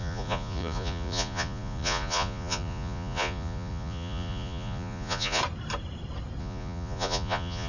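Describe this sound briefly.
Irregular sharp metal clicks and taps of a hand tool on bolts as a hood is fastened to its hinges, over a steady low rumble.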